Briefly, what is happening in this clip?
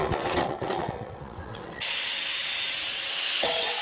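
Metal cable trunking scraped and knocked about on a workbench.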